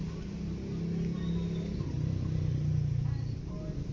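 Motor vehicle engine and road noise while driving, a steady low drone whose pitch drops slightly about halfway through.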